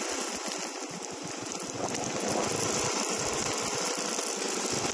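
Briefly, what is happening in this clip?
Dirt bike engine running at low revs under a rapid mechanical rattle.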